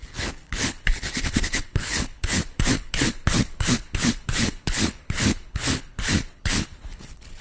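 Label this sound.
brush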